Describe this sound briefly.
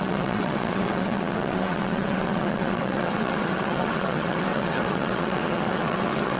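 Flatbed tow truck's engine running at a steady idle, a constant low hum.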